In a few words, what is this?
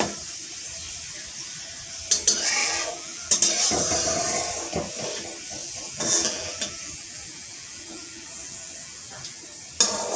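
frying pan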